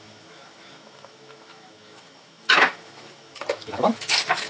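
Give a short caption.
Handling noise while screwing motors onto a watch winder's panel: a few scattered clicks and knocks as the panel, small screws and a screwdriver are moved and set down on a table.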